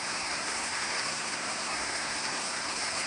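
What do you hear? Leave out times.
Small waterfall cascading over rocks into a rocky stream: a steady, hissing rush of falling and splashing water.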